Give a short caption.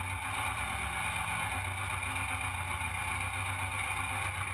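Sandrail dune buggy's engine running under way, a steady low drone with wind noise over the open frame.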